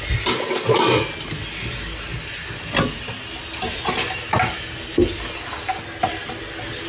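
Scattered light knocks and clinks of kitchenware being handled, about seven in all, over a faint steady hum.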